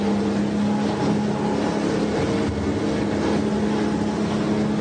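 A motorboat engine running at a steady speed: an even hum at one unchanging pitch.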